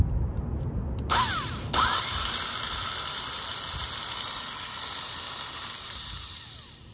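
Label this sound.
electric drill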